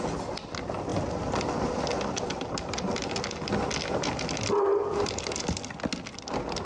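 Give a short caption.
Dry dog kibble rattling and a plastic food bag crinkling as the food is handled, a dense run of small clatters and rustles.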